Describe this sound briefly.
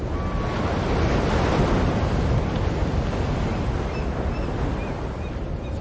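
Sea surf breaking and washing on a rocky shore, with wind.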